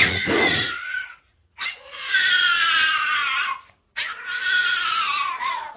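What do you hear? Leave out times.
An animal fight: a dog yelping and screaming in distress over deep growling, in a string of loud outbursts with short breaks.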